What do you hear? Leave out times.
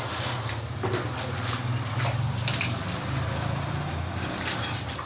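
Water splashing and sloshing on a wet tiled floor, with scattered taps and clicks and a steady low hum underneath.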